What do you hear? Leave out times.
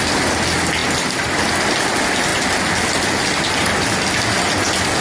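Steady rain falling on a tiled terrace, plant pots and the surface of a small pond, with many close raindrop taps.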